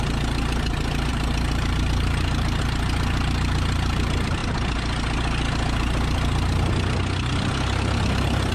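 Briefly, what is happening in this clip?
Walter Minor 4-III four-cylinder inverted inline engine of a Bücker Jungmann biplane idling steadily with the propeller turning, moments after a hand-propped start. The engine note shifts slightly a few times.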